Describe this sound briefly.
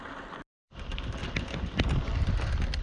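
Bicycle ridden over a rutted dirt track: tyre rumble and small rattling clicks, with wind buffeting the microphone.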